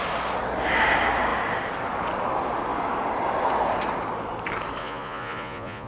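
A car driving past, its sound swelling and then fading after about four seconds, over the low idle of the Aprilia RS125's single-cylinder two-stroke engine.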